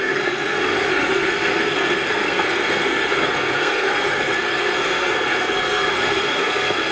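Electric hand blender motor on its mini chopper bowl running steadily at speed, pureeing canned white beans and eggs into a thick batter. It cuts off abruptly right at the end.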